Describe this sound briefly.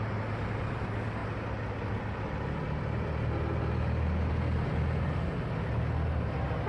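Semi trucks' diesel engines rumbling as they pass close by, with air horn blasts.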